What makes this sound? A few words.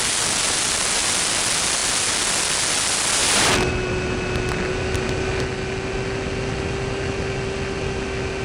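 RC plane motor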